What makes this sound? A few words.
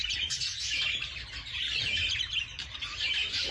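budgerigar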